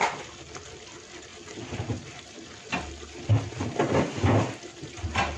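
Thick blended chili paste simmering in oil in a steel wok, with bubbles bursting in irregular short pops, about half a dozen of them.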